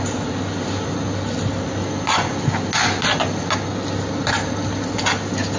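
Metal spoon scraping and knocking against a metal frying pan as melted jaggery and grated coconut are stirred together, in a series of short, irregular strokes.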